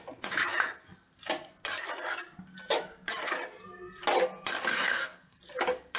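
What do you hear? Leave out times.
Perforated steel spoon scraping and stirring chicken pieces around a metal kadai.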